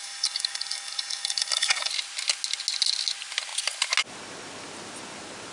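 Irregular small sharp ticks and crackles from a soldering iron working old solder joints on a circuit board, the loudest click about three and a half seconds in. The ticking then stops abruptly, leaving only a faint steady hiss.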